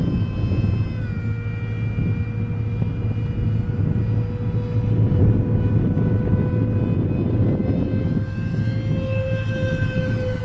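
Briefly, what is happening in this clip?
Electric ducted fan (70 mm) of a radio-controlled foam Alpha Jet whining in flight, its pitch stepping and drifting with the throttle.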